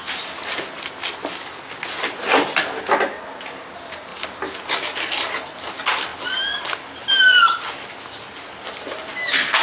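American Pit Bull Terrier puppies, about four weeks old, rustling and crinkling the newspaper bedding of their wooden whelping box as they move and chew it. A few short, high puppy whines come about six to seven seconds in, and more high squeaky whines near the end.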